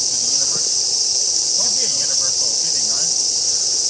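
A chorus of cicadas buzzing in a steady, high-pitched drone, with faint voices underneath.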